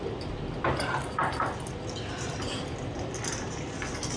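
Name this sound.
tableware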